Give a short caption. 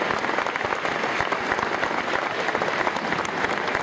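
Audience applauding, a steady patter of many hands clapping.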